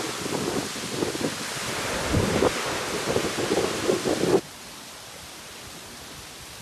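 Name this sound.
wind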